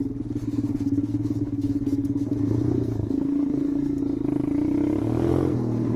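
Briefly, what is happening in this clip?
Kayo pit bike engine running loud and steady while riding a rough dirt trail, through what is apparently a straight-through silencer.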